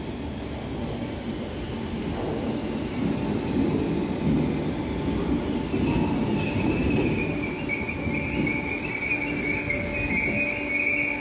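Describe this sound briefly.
Merseyrail Class 507 electric multiple unit pulling into an underground station platform, its rumble building as it draws near.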